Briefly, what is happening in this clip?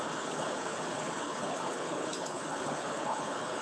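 Metal utensils clinking a few times against steel pots and a ceramic bowl while congee is served, over the steady noise of a busy food-stall kitchen.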